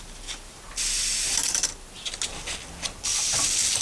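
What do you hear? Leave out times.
Breath blown by mouth through the vent tubes of a Honda CB750 SOHC four-carburettor bank.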